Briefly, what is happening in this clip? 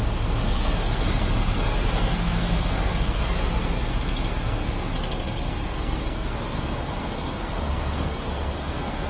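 Busy city road traffic: engines and tyres of buses and cars going by.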